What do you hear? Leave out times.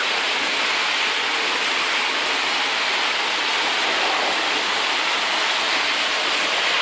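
Snack-food production machinery running, including rotating drum seasoning machines: a steady, dense rushing machine noise.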